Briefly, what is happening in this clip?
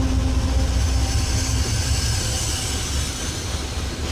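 BNSF diesel freight locomotives passing close by with a loud, low engine rumble.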